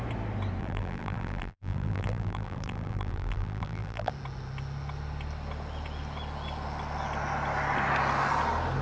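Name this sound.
car engine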